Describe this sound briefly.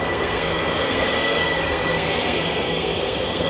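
Handheld heat gun blowing steadily, its fan making a rushing hiss with a thin high whine and a low hum, as it warms the phone's old adhesive to soften it for re-gluing the back glass.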